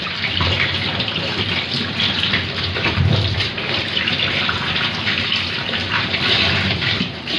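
Kitchen tap running steadily into a stainless-steel sink, the stream splashing over tomatoes and oranges as they are rubbed and turned by hand under it.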